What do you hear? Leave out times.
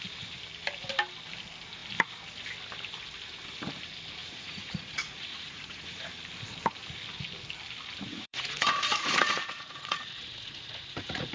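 Frog pieces deep-frying in a wok of hot oil, sizzling steadily while they are stirred.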